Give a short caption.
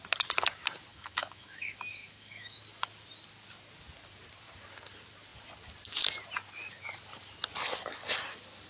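A dog chewing on a green plastic object: irregular sharp crunches and crackles of plastic between its teeth.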